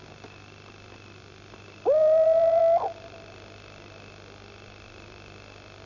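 An owl hooting once, about one and a half seconds in: a single call about a second long, held at a steady pitch.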